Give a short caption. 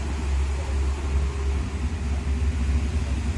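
Heavy diesel truck engine of a Hino 500 wingbox truck running with a deep drone that grows louder as the truck draws close.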